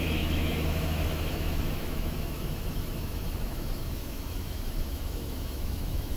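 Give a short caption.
Intercity bus's diesel engine droning with road noise, heard inside the cabin while driving.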